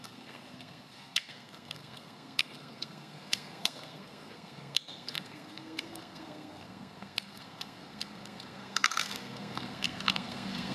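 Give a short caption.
Close-miked eating of boiled beef.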